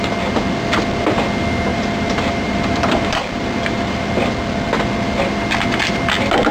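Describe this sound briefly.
Cassette deck of a Panasonic SG-J500 boombox being loaded by hand: scattered plastic clicks and clatter as the cassette door is opened, a tape is put in.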